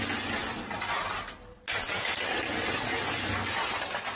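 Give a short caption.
Poker chips clinking and clattering on a coin pusher machine's playfield as chips drop in and are shoved along.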